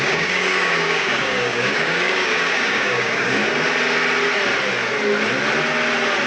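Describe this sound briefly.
Ford Focus engine running.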